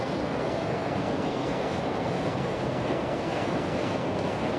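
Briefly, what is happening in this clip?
Freight train of autorack cars rolling past, a steady loud rumble of steel wheels on rail with clickety-clack, unbroken throughout.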